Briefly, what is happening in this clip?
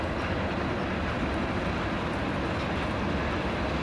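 Freight train passing.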